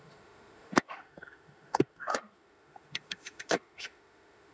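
Stylus tapping and clicking on a drawing tablet while dashed lines are drawn: scattered sharp taps, with a quick run of ticks near the end.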